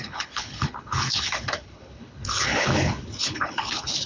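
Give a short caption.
Pieces of cardstock being handled and slid into place on a cutting mat: faint scattered paper rustles and light taps.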